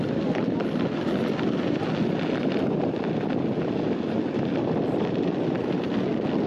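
Fireworks display going off at a distance: a steady low mass of noise with a few faint sharp pops and crackles scattered through it.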